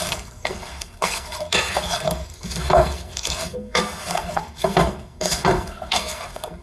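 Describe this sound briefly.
A spoon stirring and tossing chopped seasoned vegetables (potatoes, zucchini, tomatoes, onion) in an enamelled cast-iron Dutch oven.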